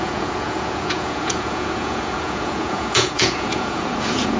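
Click-type torque wrench on a rear shock mounting bolt giving two sharp clicks about a quarter second apart, about three seconds in: the wrench breaking over at its set torque.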